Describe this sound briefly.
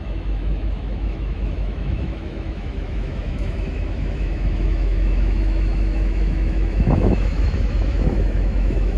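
V/Line N-class diesel locomotive running at a station.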